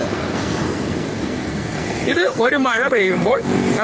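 Road traffic noise, a steady rushing hiss from passing vehicles including a motor scooter. A man's voice speaks over it about two seconds in.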